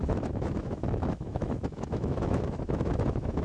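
Strong wind buffeting the camera microphone on an open ship's deck, a loud, gusty rumble. It drops out for a moment just after the start, then comes back louder.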